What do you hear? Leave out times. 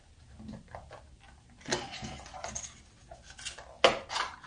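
Plastic cards scraping and clicking in the seam of a plastic relay control module case as they pry it open.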